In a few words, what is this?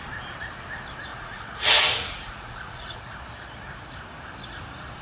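siren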